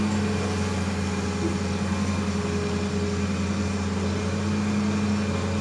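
Hitachi Zaxis 200 crawler excavator's diesel engine running steadily while the boom and arm move the bucket.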